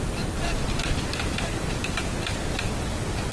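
Paintball markers firing: a string of sharp, short pops, some about a third of a second apart, over steady outdoor noise.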